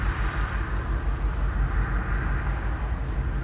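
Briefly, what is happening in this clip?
Yamaha Super Ténéré 1200's parallel-twin engine idling steadily.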